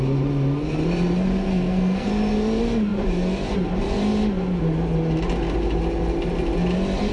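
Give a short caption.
Renault 5 GT Turbo race car's 1.4-litre turbocharged four-cylinder engine, tuned to about 300 hp, heard from inside the cockpit while being driven hard around a circuit. The engine pitch repeatedly rises and drops as it revs up and comes off the throttle.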